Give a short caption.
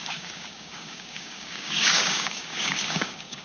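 Nylon webbing straps and plastic buckles of an MEC Super Slogg 115 backpack being handled.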